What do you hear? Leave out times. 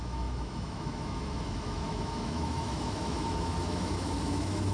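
Class 319 electric multiple unit pulling away from the platform, its running noise growing steadily louder as it gets under way.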